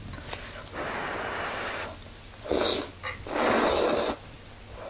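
Person slurping ramen noodles off chopsticks: a short slurp just before three seconds in, then a longer, loud slurp about a second later. A quieter, even hiss comes for about a second before them.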